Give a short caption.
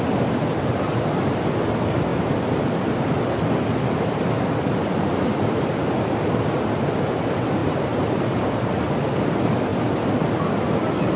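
Steady rush of flowing water, an even noise without breaks.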